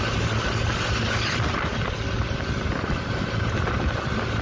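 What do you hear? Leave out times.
Motorcycle engine running steadily while riding at road speed.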